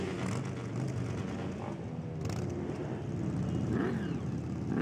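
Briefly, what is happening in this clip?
A procession of motorcycles riding off one after another, their engines revving up and dropping back over and over as each pulls away, over the steady running of many more bikes waiting their turn.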